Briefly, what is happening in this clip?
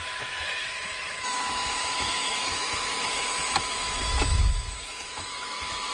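EBOSSOM cordless handheld car vacuum running and sucking inside a car: a steady high motor whine over rushing air.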